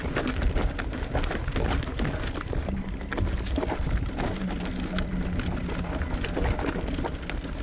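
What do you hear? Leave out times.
Electric mountain bike on a rocky trail: a dense, irregular clatter of small knocks and rattles from the bike and the rocks, over a steady low rumble.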